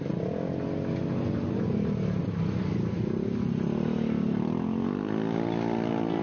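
Honda Scoopy scooter's single-cylinder engine running through an aftermarket SKR racing exhaust, the revs rising as it pulls away about five seconds in.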